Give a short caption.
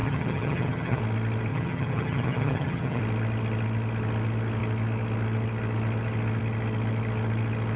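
A research boat's engine running steadily, a loud, deep, even hum that holds the same pitch and level throughout.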